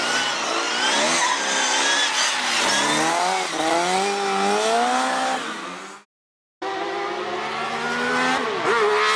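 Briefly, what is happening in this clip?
Classic Mini's four-cylinder A-series engine revving up and easing off again and again as the car is driven hard around a cone course.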